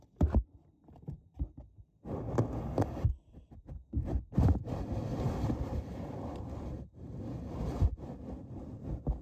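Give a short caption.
Scraping and rubbing of a toy elevator car being moved through its shaft by hand and string, with scattered knocks.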